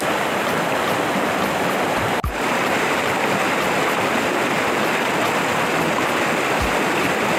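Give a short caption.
Shallow, rocky river rushing over boulders and a low weir cascade: a steady, loud rush of water.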